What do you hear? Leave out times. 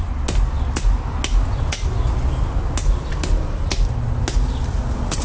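Odenwolf W Sow Catcher fixed-blade knife chopping into wood.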